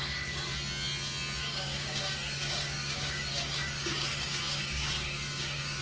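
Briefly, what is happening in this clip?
Electric pet hair clippers running with a steady low buzz while shaving a cat's coat short.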